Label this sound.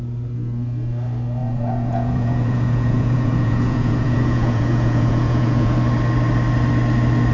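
furnace inducer fan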